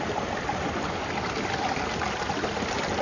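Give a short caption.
Shallow stream running over rocks in a steady rush, with a few brief knocks scattered through it.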